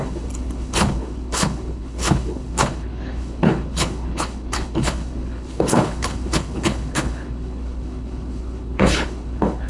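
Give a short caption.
Kitchen knife chopping red onion on a bamboo cutting board: irregular knocks of the blade against the wood, in short runs.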